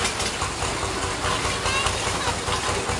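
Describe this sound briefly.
A vehicle engine running with a steady low, fast-pulsing rumble, with people talking in the background.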